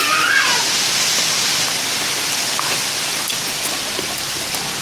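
Steady background hiss with a few faint, sharp clicks of chewing and lip-smacking while eating by hand; a brief voice trails off in the first second.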